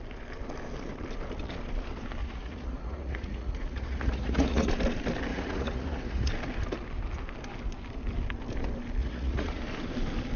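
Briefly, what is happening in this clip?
Mountain bike on the move: wind buffets the microphone over the rumble and rattle of the bike and its tyres, with several louder knocks scattered through.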